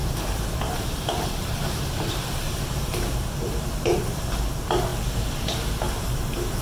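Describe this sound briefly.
Wooden spatula stirring in a nonstick wok of saucy beef, kimchi and tofu, knocking against the pan over a steady sizzle.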